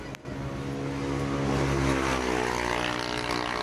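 A motor vehicle engine running close by, growing louder and then falling slowly in pitch as it passes, with a single sharp click about a third of a second in.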